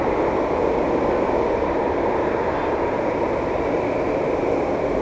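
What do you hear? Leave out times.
Kart engines running in an indoor karting hall, a steady, dense din with no single engine standing out.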